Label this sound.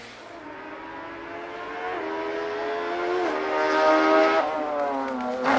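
race car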